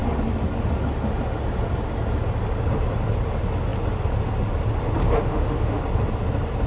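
Semi truck's diesel engine and road noise, heard as a steady low rumble inside the cab.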